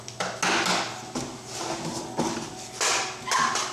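Two sharp knocks, about two and a half seconds apart, with lighter handling noise between.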